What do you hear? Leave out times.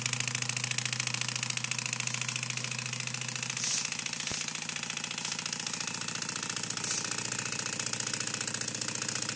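Small homemade alpha Stirling engine with glass-syringe pistons running steadily, its flywheel, crank and pistons giving a fast, even mechanical rattle.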